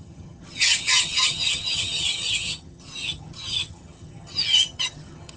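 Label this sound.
nail file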